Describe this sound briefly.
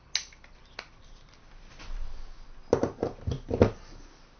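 Small clicks and knocks of plastic camera parts and cable being handled on a countertop.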